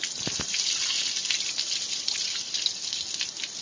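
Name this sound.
water tap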